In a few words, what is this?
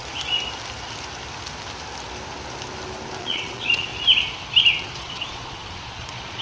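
bird song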